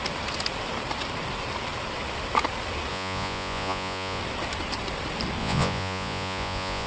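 Wooden jigsaw puzzle pieces tapping and clicking now and then as they are picked up and set down on the table: a handful of light, separate clicks over a steady hiss.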